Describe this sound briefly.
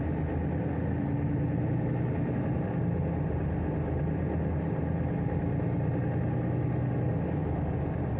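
Interior of a Mercedes-Benz Citaro city bus on the move.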